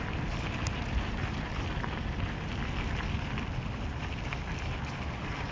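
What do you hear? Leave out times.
Wind rushing over the microphone of a moving e-bike, with its tyres crackling over a gravel road.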